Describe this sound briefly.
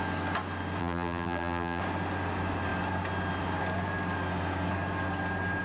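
Farm tractor's diesel engine running steadily under load as it pulls a plough through the soil, its note holding even.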